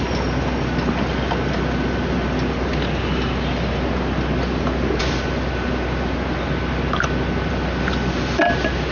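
Steady hiss, with a few sharp clinks of dishes or cookware in the last few seconds.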